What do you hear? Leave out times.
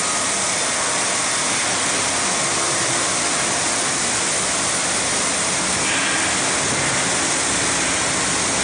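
Steady, loud rushing noise of heat-treatment shop machinery around a gas carburising furnace and its quench tank.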